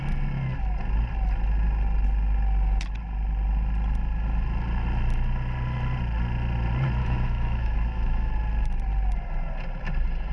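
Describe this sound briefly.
Suzuki DR200's single-cylinder four-stroke engine idling steadily.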